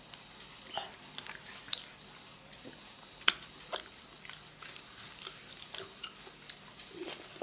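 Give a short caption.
Two people eating rice and chicken leg pieces by hand: chewing and biting sounds with scattered sharp clicks and smacks at irregular intervals.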